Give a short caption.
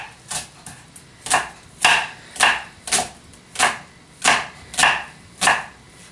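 Chef's knife chopping an onion on a wooden cutting board.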